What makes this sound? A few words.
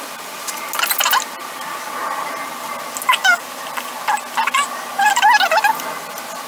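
animal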